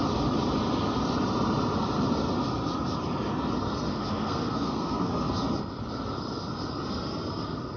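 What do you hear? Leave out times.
Hose-fed propane torch burning with a steady rushing noise as its flame heats thin 18-gauge mild steel.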